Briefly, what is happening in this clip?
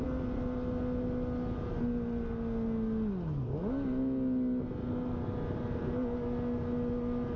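Yamaha sport bike's engine running at highway speed under a steady hum of wind and road noise. The engine note holds steady.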